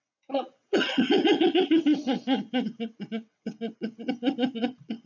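A woman laughing hard: a long run of quick, rhythmic ha-ha pulses starting about a second in.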